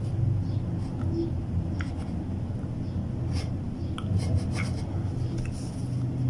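Wooden pencil sketching on paper: faint, short scratching strokes.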